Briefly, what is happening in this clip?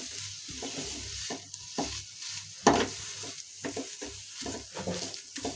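Spatula stirring and scraping a thick coconut and milk-powder paste in a nonstick frying pan.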